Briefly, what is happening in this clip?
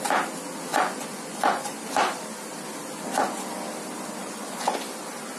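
Kitchen knife dicing red bell pepper on a wooden cutting board.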